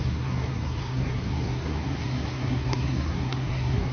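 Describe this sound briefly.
Strong wind blowing through leafy trees and buffeting the microphone: a steady low rumble under a faint hiss of leaves, with a few light ticks.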